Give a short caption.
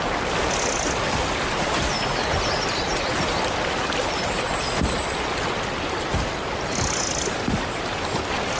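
Stream flowing over rocks, a steady trickling rush, with scattered soft footsteps and snaps as someone walks over frozen, snowy ground.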